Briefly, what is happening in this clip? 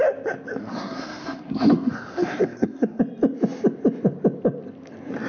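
A man laughing through a mouthful of cake.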